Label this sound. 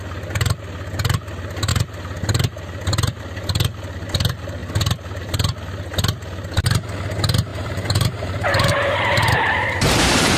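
tractor engine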